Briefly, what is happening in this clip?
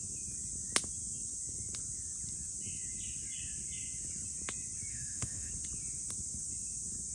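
Forest ambience: a steady high drone of insects with birds chirping, and scattered sharp crackles and pops from a wood campfire.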